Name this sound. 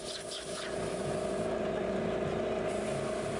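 air compressor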